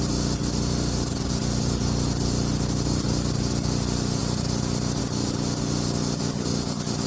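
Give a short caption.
Blank soundtrack of a silent film: steady hiss with a low, even hum, unchanging throughout and with no other sound.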